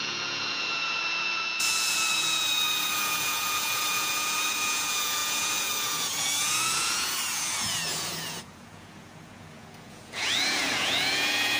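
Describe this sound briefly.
Electric hand drill boring through steel tubing: a steady motor whine that slowly sinks in pitch as the bit cuts into the metal.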